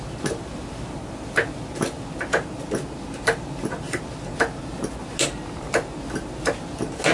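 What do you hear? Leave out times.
Vintage Frog 500 spark-ignition model aero engine being flicked over by hand at its propeller.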